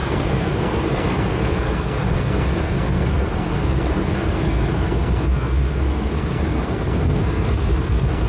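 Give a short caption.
Heavy rain falling on a moving car's roof and windscreen, heard from inside the cabin over the steady low running noise of the car.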